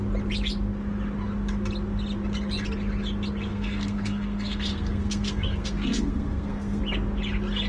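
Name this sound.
budgie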